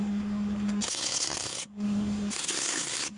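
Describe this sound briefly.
Wire-feed (MIG) welder laying short beads on steel tubing.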